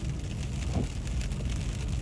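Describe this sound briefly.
Steady low road and engine rumble inside a moving car, with irregular sharp ticks of sleet pellets striking the windshield and roof.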